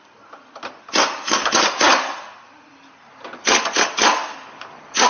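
A power wrench rattling on bolts in short bursts, three groups of bursts, the first and longest about half a second in.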